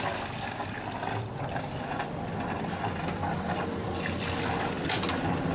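Water trickling and splashing, over the low steady hum of a sailing yacht's engine idling. The hum grows stronger in the second half.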